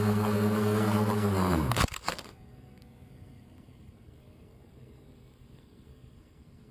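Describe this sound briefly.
Model aircraft's motor and propeller heard from on board, a loud steady drone that rises and falls a little in pitch with the throttle.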